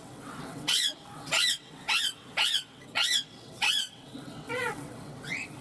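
Indian ringneck parakeet calling: six short, sharp shrieks about half a second apart, then softer, wavering calls near the end.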